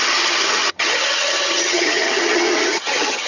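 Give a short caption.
Angle grinder cutting rusty steel in several long runs.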